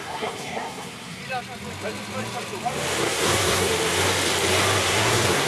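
Suzuki Santana trial 4x4's engine running, then revving up hard about three seconds in and staying loud with a wide rush of noise.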